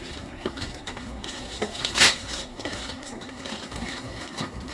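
Scissors snipping and scraping through packing tape and plastic wrapping on a cardboard shipping box, with crinkling plastic and small clicks; one louder, longer scrape a little over two seconds in.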